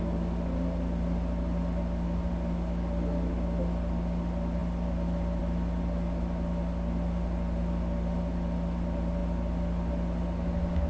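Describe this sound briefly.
Steady low hum with a faint hiss that stays unchanged throughout: the background noise of a recording.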